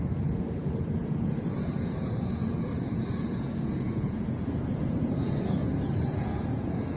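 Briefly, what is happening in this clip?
Steady low rumble of outdoor city background noise, with faint voices in it.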